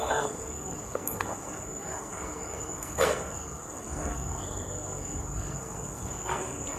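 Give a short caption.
A few soft clinks and taps of small steel bowls as food colour is poured over layered biryani rice in an aluminium pressure cooker, under a steady high-pitched whine.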